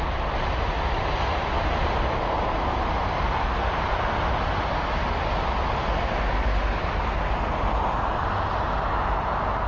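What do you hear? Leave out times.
Twin jet engines of a Condor narrowbody airliner running steadily at high power as it lines up and rolls for takeoff.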